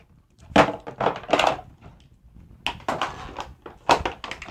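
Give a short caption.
A dog biting and crushing a plastic water bottle.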